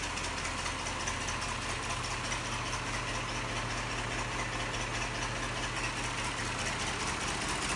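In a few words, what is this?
tractor engine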